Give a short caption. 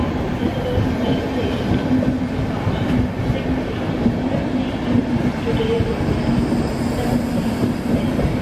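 Intercity passenger coaches rolling past on the track beside the platform, a steady rumble of wheels on rails.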